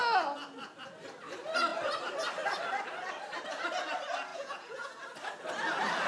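A voice sliding down in pitch at the start, then a theatre audience laughing and chuckling, the laughter swelling near the end.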